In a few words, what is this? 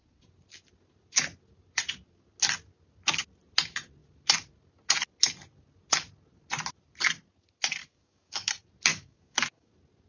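slime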